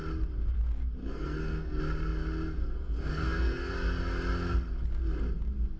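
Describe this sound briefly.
Toyota Land Cruiser 200's 4.6-litre V8 (1UR-FE) under load driving on sand, its note repeatedly rising as it revs and dropping back.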